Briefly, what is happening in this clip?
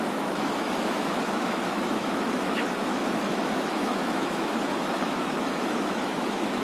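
Steady rush of a fast glacial meltwater stream running over rocks.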